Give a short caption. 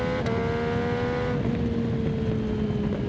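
MV Agusta Dragster 800 RR's three-cylinder engine through a Fresco Trio Corse exhaust with its dB-killer in, heard from the rider's seat at road speed.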